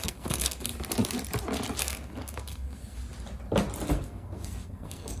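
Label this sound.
plastic bag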